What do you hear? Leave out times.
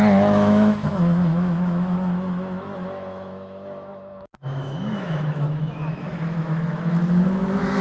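Rally cars passing one after another at speed, engines revving hard through the corner, the first an orange Lada 2101. Each pass swells to a peak and fades, with about four passes and abrupt breaks between them.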